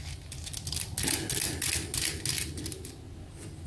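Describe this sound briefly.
Small metal clicks, scrapes and knocks from an Abus 72/40 padlock and a lock pick being handled as the freshly picked lock is turned and its shackle opened.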